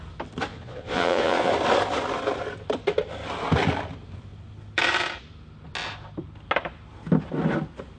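Hard plastic rope-ladder steps being handled on a wooden workbench: a scraping rub about half a second in, then a run of sharp clacks and knocks as the steps are moved and set down.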